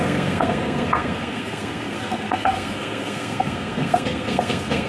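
Fingers rubbing dry flour over an oiled, rolled-out dough round on a wooden board: soft rubbing with about half a dozen light clicks and taps scattered through, over a steady background hiss.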